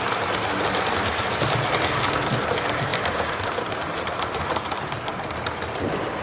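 Model railway passenger coaches rolling past on the track, a steady rumble with a rapid, irregular patter of clicks from the wheels running over rail joints and points.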